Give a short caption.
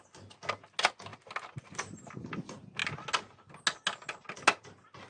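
Irregular metal clinks, knocks and rattles of a Honda Shine motorcycle's front wheel being refitted, with the axle and a spanner worked at the hub and fork, and a few dull thuds as the wheel is handled.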